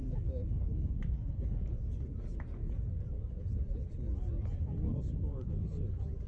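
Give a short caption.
Several people's voices, talking and calling indistinctly, over a steady low rumble.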